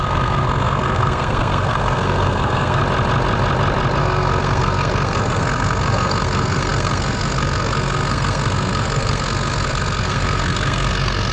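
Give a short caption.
Early 1999 Ford 7.3-litre Power Stroke V8 turbodiesel idling steadily on a cold start. The owner takes its better idle for a sign that two sticky injectors have been knocked loose by buzz-testing them cold.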